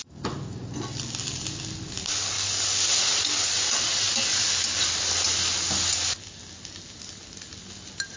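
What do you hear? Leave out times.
Onions, potatoes and okra frying in hot oil in a stainless steel kadai: a steady sizzle with clicks and scrapes of a spatula stirring against the pan. The sizzle changes abruptly between louder and quieter stretches several times.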